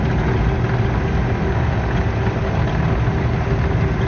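Combine harvester running steadily while cutting wheat, heard from inside the cab: a constant low engine and machinery drone.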